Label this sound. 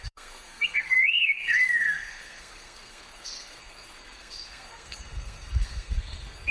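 songbird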